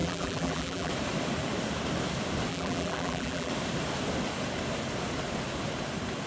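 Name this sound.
paddle wheel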